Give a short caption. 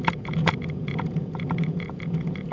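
Road bicycle ridden on tarmac: a steady low rumble with many short clicks and rattles scattered throughout.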